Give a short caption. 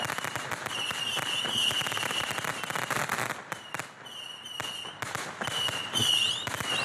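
Black Cat Saturn Missile Base 250-shot battery firing a rapid, continuous volley of small whistling missiles: a high wavering whistle over dense cracks and pops.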